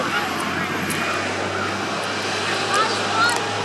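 Low, steady drone of an airplane passing over, heard beneath scattered distant shouts and voices from the players and spectators.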